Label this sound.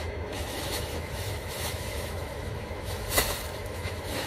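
room tone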